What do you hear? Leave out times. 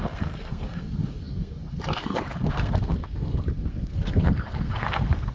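Kayak paddle strokes.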